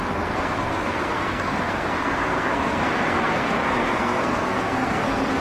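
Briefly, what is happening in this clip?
Steady distant rumble of street traffic that grows slowly louder as a Tosaden streetcar approaches along the line below.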